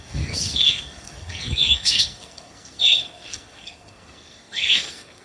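Chirps and short calls from a room of caged small parrots (sun conures, cockatiels, budgies and lovebirds), coming in about five separate high bursts.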